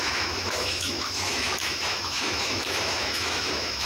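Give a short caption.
Close-up eating sounds of fried chicken being torn apart by hand and chewed: soft crunching, mouth noises and many small scattered clicks and crackles, over a faint steady hum.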